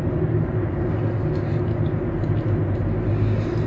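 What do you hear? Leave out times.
Steady car road noise heard from inside the cabin while driving: a constant low rumble of tyres and engine.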